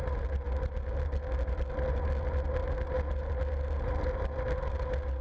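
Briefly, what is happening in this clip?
Wind buffeting a GoPro camera's microphone while cycling: a steady low rumble, with a constant hum running through it.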